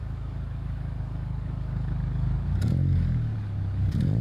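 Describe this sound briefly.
2023 Hyundai Sonata N-Line's turbocharged 2.5-litre four-cylinder heard at the quad exhaust tips.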